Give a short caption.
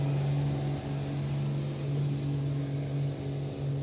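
Dodge Ram pickup's engine under full load pulling a weight-transfer sled.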